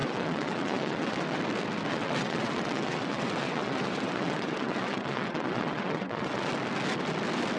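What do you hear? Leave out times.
Steady rush of strong wind blowing on the microphone, mixed with the wash of a choppy sea breaking into whitecaps.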